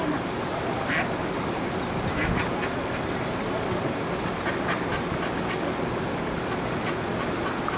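Female mallard hen quacking in short, irregular calls, the loudest at the very start and around two and a half seconds in: a mother duck calling to her ducklings.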